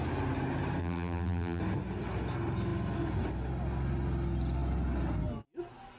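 Heavy water tanker truck's engine running hard as the truck struggles through deep mud, a steady loud low drone with road noise. It cuts off abruptly about five and a half seconds in.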